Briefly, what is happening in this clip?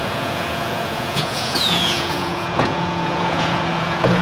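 Terrazzo tile press machinery running with a steady mechanical hum.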